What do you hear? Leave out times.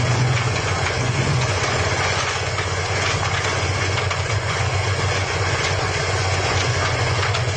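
Engine-driven concrete mixer running with a steady deep engine hum.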